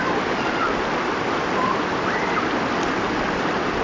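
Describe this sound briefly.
Shallow stream water rushing over a low stony riffle: a steady, even rush.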